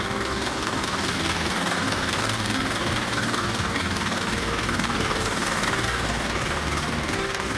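Isuzu Elf truck's diesel engine idling steadily, a continuous low knocking rumble.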